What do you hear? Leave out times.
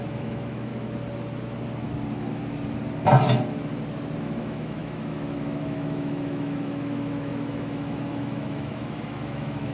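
Aquarium pumps and filtration equipment humming steadily with a low drone.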